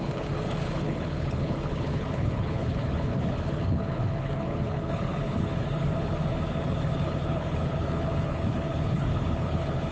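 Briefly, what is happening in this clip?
Diesel engine of an XCMG horizontal directional drilling rig running steadily as the rig moves along on its crawler tracks.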